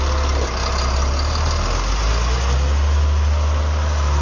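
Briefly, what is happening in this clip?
Volvo A30D articulated haul truck's 9.6 L six-cylinder turbo diesel running under load, its pitch rising and falling as the truck moves.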